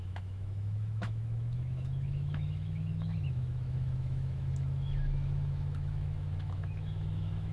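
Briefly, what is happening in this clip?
Motor vehicle engine getting louder as it comes closer, its pitch climbing.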